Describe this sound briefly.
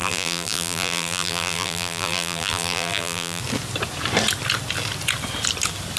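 Close-up chewing and crunching of crispy roast pork belly: irregular crisp crunches and clicks.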